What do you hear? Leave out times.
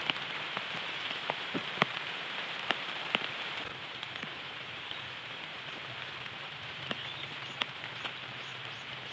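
Light rain pattering on foliage: a steady hiss with scattered sharp drop ticks. Faint short bird chirps come now and then.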